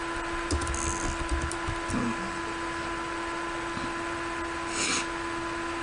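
Room tone with a steady electrical hum, a few light clicks about a second in, and a short burst of hissing noise about five seconds in.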